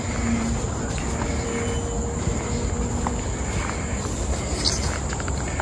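Steady high-pitched drone of forest insects, with faint footfalls on a dirt trail.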